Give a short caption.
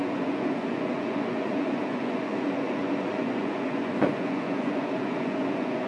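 Fukuoka City Subway 2000 series train with Hitachi GTO inverter drive running at a steady pace, heard from inside the passenger car.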